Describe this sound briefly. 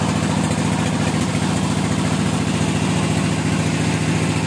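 Large vertical band sawmill running steadily: an unbroken, even machine drone from the saw and its drive.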